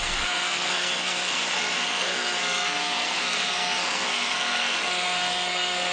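Steady mill machinery noise from an LVL press line, an even rushing sound with a few steady tones. About four and a half seconds in, a steady hum joins it.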